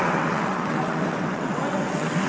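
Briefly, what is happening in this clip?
Ice hockey play in a reverberant rink: skates scraping on the ice under a steady wash of rink noise.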